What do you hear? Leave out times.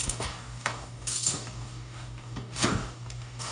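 Cork wallpaper being smoothed onto a wall by hand to work out the air pockets: scattered light taps and clicks and a few longer rubbing sounds. A steady low hum runs underneath.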